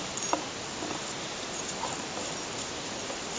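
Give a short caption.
A dog tussling with a heavy wooden log on grass: scattered soft knocks and rustles.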